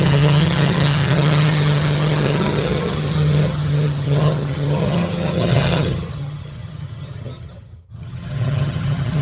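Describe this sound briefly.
Off-road 4x4 engines revving hard through deep mud, several sharp rises and falls in engine pitch, with the rushing noise of spinning tyres throwing mud.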